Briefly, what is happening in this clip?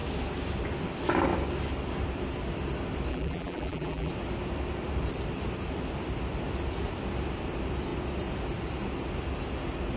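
Grooming scissors snipping through a Pomeranian's fur in quick runs of short, crisp cuts, over a steady low hum.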